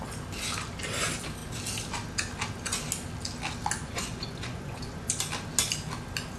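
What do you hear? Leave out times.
A person chewing and eating red bean kalguksu noodles, with scattered light clicks of chopsticks and a metal spoon against the bowl.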